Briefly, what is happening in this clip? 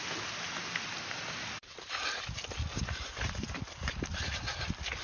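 Running footsteps on a gravel path.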